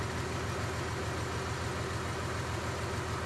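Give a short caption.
Freshly rebuilt six-cylinder Perkins diesel engine running on a test stand during its run-in, a steady diesel clatter. Its speed changes several times.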